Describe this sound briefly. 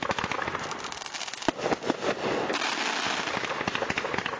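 Legend Fireworks 'Big Daddy' 48-shot consumer fireworks cake firing in rapid succession: launches and bursts with dense crackling, almost without pause.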